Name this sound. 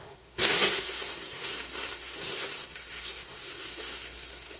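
crinkle tunnel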